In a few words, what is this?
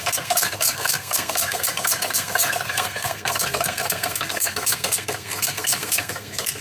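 fork whisking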